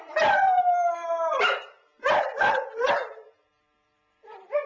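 Dogs left home alone howling: a long howl sliding down in pitch, then a few short yelping howls. The howling breaks off about three and a half seconds in and starts again, rising, near the end.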